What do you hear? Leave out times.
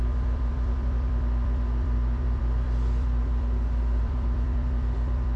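A steady low hum at an even level.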